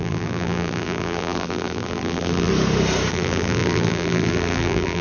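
A motor vehicle passing by, its engine hum building up and loudest over the second half, starting to fade near the end.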